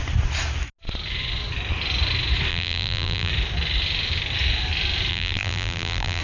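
Outdoor chorus of insects and frogs: a steady high buzzing that cuts out briefly about half a second in and ends around five and a half seconds in.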